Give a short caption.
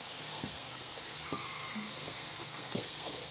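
Steady, high-pitched insect chorus droning continuously in the jungle, with a few faint clicks and taps scattered through it.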